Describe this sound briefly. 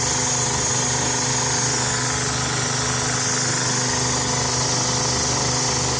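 High-pressure pump system running steadily in pressure-relief mode: a loud, even machine hum with a strong high hiss.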